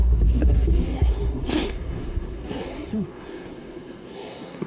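Heavy breathing of a mountain biker catching his breath after a climb: three or four loud, hissy exhales about a second apart. A low rumble and a few light clicks run through the first half.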